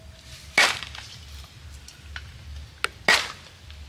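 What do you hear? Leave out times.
A heavy knife chopping stingray meat into small pieces on a wooden log block.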